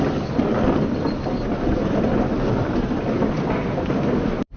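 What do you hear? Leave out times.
Steady, loud scraping rumble of heavy wooden crosses dragged over stone paving.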